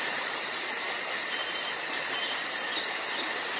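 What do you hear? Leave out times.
Insect chorus with cricket-like trills: steady high-pitched trilling and repeated short chirps over an even hiss.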